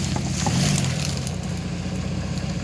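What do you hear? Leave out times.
Jeep Cherokee XJ's engine revving in repeated surges as it crawls over rocks and mud, the pitch climbing and dropping several times, with tyres scrabbling and scraping at each surge.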